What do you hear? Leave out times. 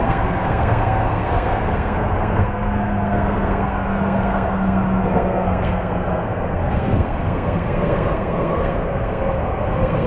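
Traction system of a Tokyu 5050 series electric train, a Hitachi IGBT VVVF inverter driving the motors, heard from inside a motor car: an inverter-motor whine with several tones that fall steadily in pitch as the train slows, over continuous wheel-on-rail running noise.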